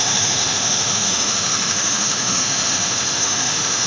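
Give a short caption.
Dodge Dart's slant-six engine idling steadily, with a steady high-pitched hiss over it.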